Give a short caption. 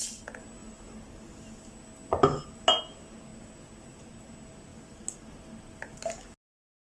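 A metal ladle serving thick soup into a ceramic bowl.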